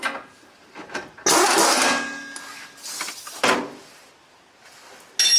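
Metal tools working on the strut-to-knuckle bolts of a front suspension: a loud burst of about a second from an air ratchet running a bolt in about one and a half seconds in, then a few sharp metal knocks and a ringing clank near the end.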